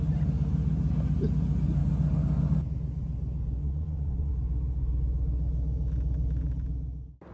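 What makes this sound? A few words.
truck engine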